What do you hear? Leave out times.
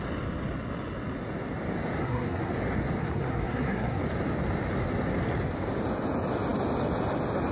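Small screw-on gas canister stove burning at full flame under a mug of water, a steady rushing roar, with wind buffeting the microphone.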